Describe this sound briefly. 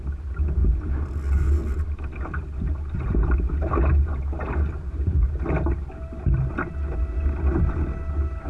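Wind buffeting the microphone and water rushing along the hull of a Thistle sailing dinghy under way, with scattered knocks and clicks from the boat's gear.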